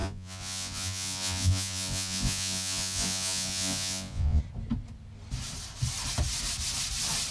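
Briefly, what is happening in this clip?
Hand sanding the inside wall of a boat livewell with sandpaper.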